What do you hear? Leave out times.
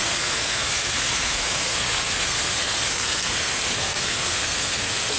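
A steady, even hiss of noise that does not change, with no separate events in it.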